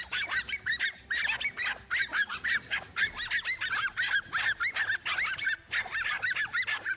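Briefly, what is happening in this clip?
A pack of dogs barking rapidly and without pause, many high barks overlapping, as they hold a cornered lizard at bay.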